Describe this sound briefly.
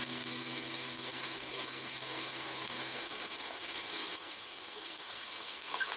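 Pork-wrapped asparagus rolls sizzling steadily in oil in a square rolled-omelette pan over a gas flame.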